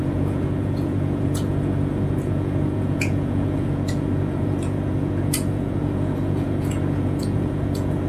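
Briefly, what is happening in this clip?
Close-up eating sounds: wet mouth clicks and smacks from chewing and finger-licking, scattered irregularly, over a steady low room hum.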